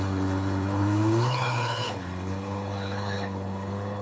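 Fire pump engine running steadily at speed, its pitch rising briefly about a second in and then settling. Two short shouted drill calls ring out over it.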